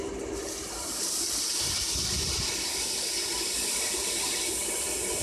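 Hot steel axe blade quenched in a bucket of water to harden it, the water hissing and bubbling steadily around the steel. The hiss swells about half a second in, and a few low thumps come near the end.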